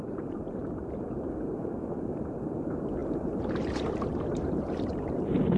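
Underwater ambience: a steady low rushing water noise that swells slowly, with a spell of crackling about three and a half seconds in.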